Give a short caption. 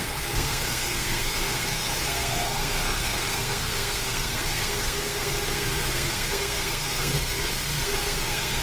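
Kitchen tap running into the sink in a steady hiss.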